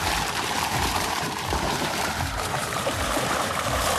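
Shallow seawater splashing and trickling steadily around a fishing net full of fish as it is dragged through the water.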